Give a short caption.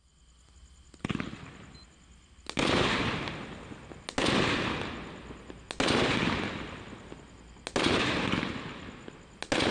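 A 16-shot firework cake that shoots flaming balls, firing its shots one at a time.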